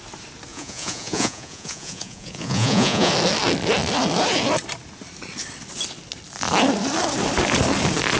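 A tent door zipper being pulled open in stretches, with a pause about halfway, and fabric scraping.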